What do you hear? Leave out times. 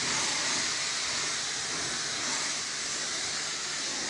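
High-pressure washer jet spraying water onto a car's bodywork.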